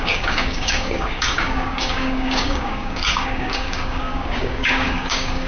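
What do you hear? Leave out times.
Close-miked wet eating sounds: chewing with lip smacks, sticky clicks and squishes as fingers pull apart fufu and stewed chicken.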